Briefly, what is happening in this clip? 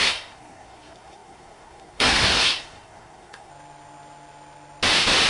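High-voltage arc from microwave oven transformers burning into the circuitry of a waterlogged photocopier: a loud, harsh, crackling arc noise that runs most of the time, breaking off briefly several times.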